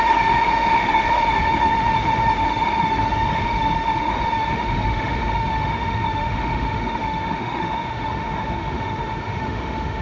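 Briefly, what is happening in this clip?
CRH high-speed electric train moving through a station.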